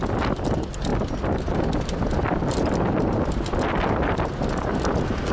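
Heavy wind buffeting the microphone, a steady rumble and rush, with scattered light clicks and knocks through it.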